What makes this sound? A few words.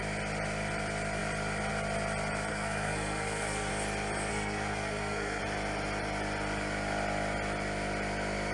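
air compressor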